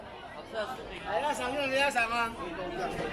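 People talking and chattering nearby, with one voice loudest about one and a half seconds in.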